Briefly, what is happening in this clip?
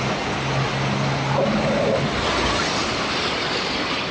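Sea-Doo jet ski engine running with a steady hum over the wash of breaking surf.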